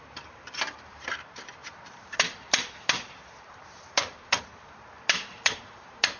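A wheel hubcap being knocked into place on the wheel by hand: a string of sharp smacks, a few a second and unevenly spaced, as it is seated and clipped on around the rim.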